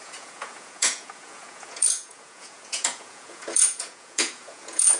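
A series of sharp metallic clicks, roughly one a second with a few closer together, from a hand tool working the pocket bike's handlebar clamp bolts as they are tightened down.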